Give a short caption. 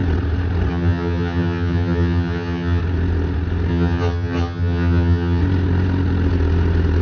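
Honda VFR800's V4 engine starting up and settling into a steady idle, the restored bike running after years of lying dormant.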